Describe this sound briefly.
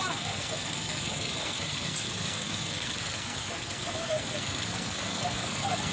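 Many voices of a gathered crowd talking over one another, with a vehicle engine idling steadily beneath.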